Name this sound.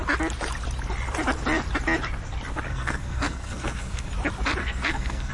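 duck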